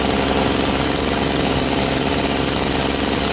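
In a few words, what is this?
chainsaw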